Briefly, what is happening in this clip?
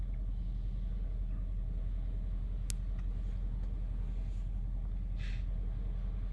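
Mercedes-Benz GLE (W166) engine idling steadily, a low even hum.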